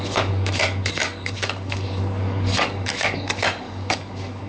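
Tarot cards being shuffled by hand: a run of sharp card snaps and taps, roughly two a second and unevenly spaced, over a low steady hum.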